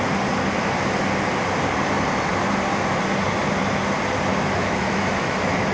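Steady rushing background noise with a faint low hum that fades in and out.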